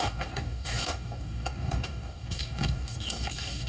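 Light clicks and taps of a clear acrylic stamp block being handled and pressed onto an ink pad on a craft desk. The two sharpest clicks come about a fifth of a second in and about a second in; fainter taps follow.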